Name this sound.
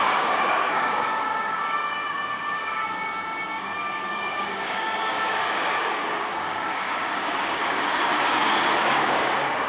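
siren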